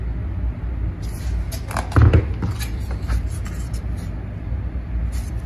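Handling noise from a plastic tub of vinyl spackling and a metal putty knife: a loud knock about two seconds in, with light clicks and scrapes around it.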